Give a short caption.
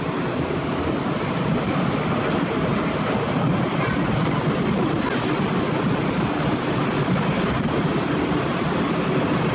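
Steady noise of travelling along a road: wind rushing over the microphone.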